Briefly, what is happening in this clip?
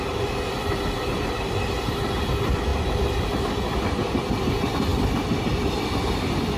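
Electric-hauled container freight train passing through.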